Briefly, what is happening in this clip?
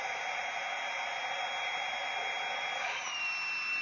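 A small electric motor runs steadily with a whine.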